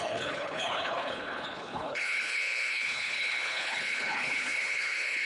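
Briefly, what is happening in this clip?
Basketball game in a large gym: players and spectators calling out, with the ball bouncing on the hardwood.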